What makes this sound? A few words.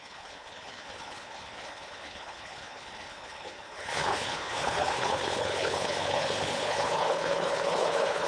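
car engine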